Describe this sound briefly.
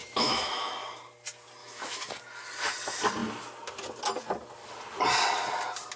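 White plastic PVC drain fittings being handled and fitted together under a sink: irregular clicks, knocks and scraping of plastic parts as the tailpiece and slip nut are worked onto the sink's basket strainer.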